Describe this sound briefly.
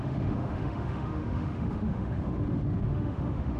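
Low rumble of thunder and rain of a thunderstorm.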